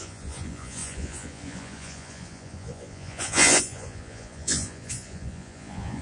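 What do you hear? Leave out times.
Freight train of autorack cars rolling past at speed: a steady low rumble of wheels on rail.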